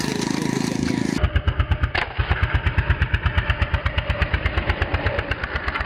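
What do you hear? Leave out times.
Small motorcycle engine running with an even, fast low throb.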